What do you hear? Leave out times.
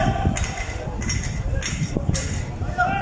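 Voices calling out across an outdoor football pitch.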